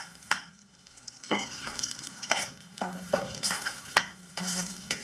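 A spoon or spatula stirring in a kadai of melted butter and a little oil, giving about seven irregular scrapes and knocks against the pan over a steady sizzle of frying. A steady low hum runs underneath.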